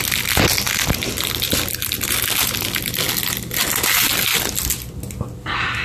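Thin plastic snack-cake wrapper crinkling and crackling as it is peeled off a Cosmic Brownie by hand. The crinkling dies away about five seconds in.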